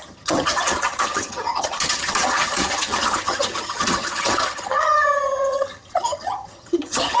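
Bath water splashing and slopping in a plastic tub as hands scoop it over a toddler. About five seconds in, one high, drawn-out cry about a second long stands out as the loudest sound.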